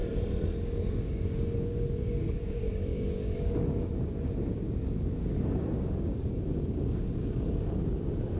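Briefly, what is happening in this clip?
KTM Duke motorcycle engine running under way, its pitch rising and falling again and again as the rider accelerates, slows and shifts gears. It is heard through a GoPro waterproof case under a loud, steady wind rumble on the microphone.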